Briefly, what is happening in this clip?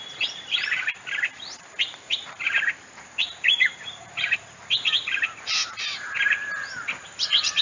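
Many birds chirping in a dense chorus of quick, overlapping short calls, with a steady high-pitched whine underneath.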